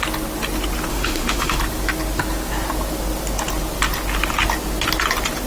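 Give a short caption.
Typing on a computer keyboard: quiet keystrokes in short runs with pauses between them, over a faint steady hum.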